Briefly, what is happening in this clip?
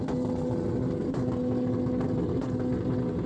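Motorcycle engine revved up and held at a steady high rpm.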